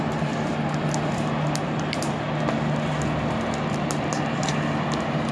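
Outdoor ambience: a steady low hum under faint, scattered ticks and rustles, with one short high chirp about two seconds in.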